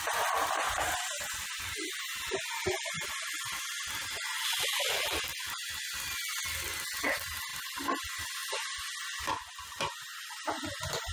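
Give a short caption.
Oil sizzling under a stuffed paratha frying on a nonstick tawa: a steady sizzle with scattered sharp pops and crackles.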